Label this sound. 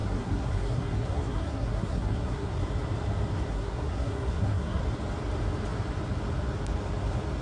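background noise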